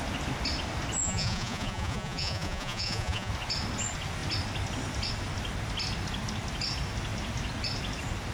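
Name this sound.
chirping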